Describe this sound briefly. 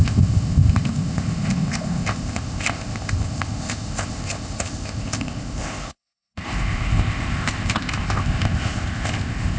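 A pig chewing and crunching hand-fed food, including a carrot.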